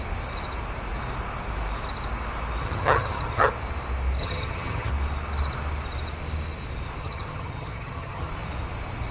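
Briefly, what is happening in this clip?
Night ambience of crickets chirping steadily.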